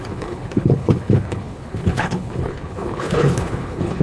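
Chicken wire being wrapped and squeezed around a glass garden-light globe, with soft rustling of the wire and a few short knocks against the wooden table about a second in.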